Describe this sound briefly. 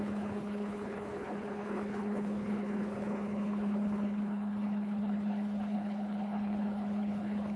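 Cummins 6B six-cylinder turbo-diesel generator set running steadily, a loud even engine drone with a constant low hum.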